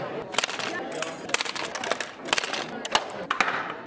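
Rapid, irregular wooden clacks and knocks from small wooden trebuchets being loaded and fired in quick succession, over crowd chatter.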